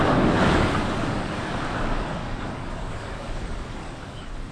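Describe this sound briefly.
Rushing and splashing of water as a ship slides sideways off the slipway into a canal and throws up a large wave, mixed with wind buffeting the microphone.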